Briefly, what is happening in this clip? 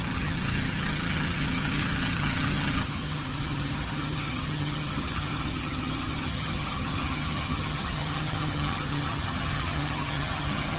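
Small engine of a portable band sawmill running steadily.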